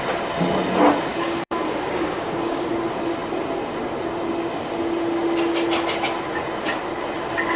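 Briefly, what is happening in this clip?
Steady roar of commercial gas burners running under large aluminium cooking pots, with a faint hum.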